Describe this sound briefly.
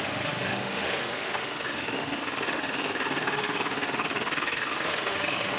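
Engine of a bangka outrigger boat running steadily under way, heard close up from on board as a loud, fast, even chugging.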